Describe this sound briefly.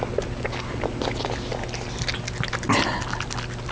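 Shih Tzu eating frozen yogurt with its head inside a paper cup: a run of small, faint, wet licking clicks.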